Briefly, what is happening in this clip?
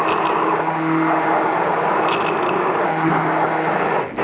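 Handheld immersion (stick) blender running in a glass jar, a steady motor whir as it emulsifies egg and oil into homemade mayonnaise.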